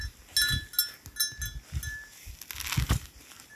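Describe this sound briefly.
Dog whining.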